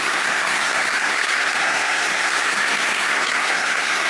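Congregation applauding: a dense, steady patter of many hands clapping.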